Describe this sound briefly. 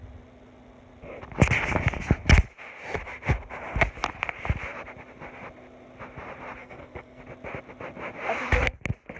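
Muffled, indistinct voices mixed with loud knocks, rubbing and clicks from a phone being handled close to its microphone.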